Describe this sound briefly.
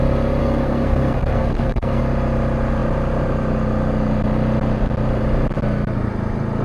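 Honda Rubicon ATV's single-cylinder four-stroke engine running as it drives along a dirt trail, heard from the riding position.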